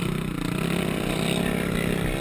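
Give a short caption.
Off-road vehicle engine running steadily while riding a dirt road.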